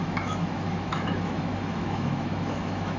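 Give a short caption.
Metal spoon clinking and scraping against a frying pan of squid in sauce: about six sharp clinks spread through.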